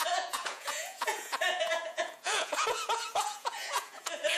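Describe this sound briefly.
People laughing hard and loud in repeated bursts, with many short, sharp knocks mixed in.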